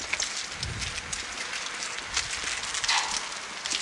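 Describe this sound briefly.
Footsteps of several people walking across a courtyard: a string of irregular short steps and scuffs.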